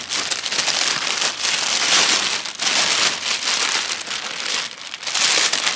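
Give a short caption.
Thin clear plastic packaging bag crinkling and rustling as hands pull it open and handle the tote bag inside it, in uneven surges throughout.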